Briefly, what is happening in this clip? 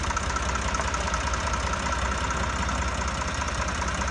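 Tractor engine running steadily as it tows a boat trailer, in several short stretches with abrupt jumps in level between them.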